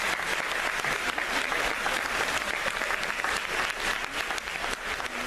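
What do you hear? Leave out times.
Audience applauding. The clapping breaks out at once and keeps up steadily.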